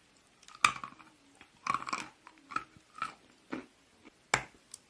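Teeth biting into a piece of carved chalk: a sharp snap about a second in, a cluster of crunches near two seconds, a few smaller crunches, and another sharp snap near the end.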